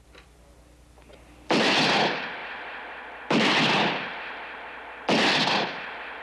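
Three gunshots, a little under two seconds apart, each a sudden sharp crack that dies away over a second or so: a rifle bullet being fired through an apple.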